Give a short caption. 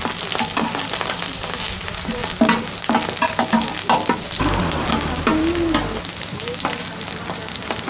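Eggs, ham slices and bread sizzling on a flat aluminium griddle, with scattered sharp clicks and scrapes of a slotted spatula and metal tongs on the metal.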